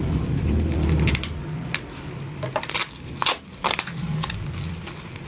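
Plastic bubble wrap being cut with a kitchen knife and then handled and pulled apart: a dense rustling and scraping at first, then a run of sharp plastic crackles about halfway through.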